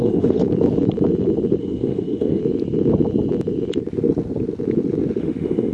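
Wind blowing over the microphone: a loud, steady low noise with no pauses. A faint thin high tone sounds through the first half, with scattered faint ticks.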